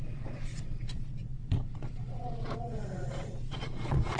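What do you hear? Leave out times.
Clear plastic cup and plastic enclosure being handled: a few light knocks and scrapes.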